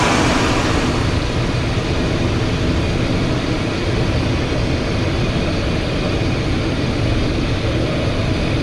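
Steady cabin noise of a Cessna Citation XLS twin-turbofan business jet in flight on final approach: an even rush of engine and airflow noise, heaviest in the low end.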